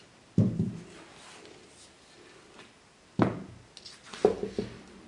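Handling knocks and clicks from a Velbon Pole Pod EX monopod and its plastic tripod base: one sharp knock about half a second in, another a few seconds later, then a quick run of clicks and knocks near the end.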